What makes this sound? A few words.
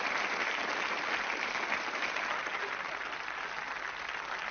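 applause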